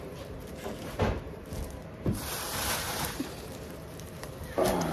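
A plastic bag crinkling as a saucy seafood boil of shrimp, corn and potatoes is tipped out of it into an aluminium foil pan, with a few soft wet knocks as the food lands.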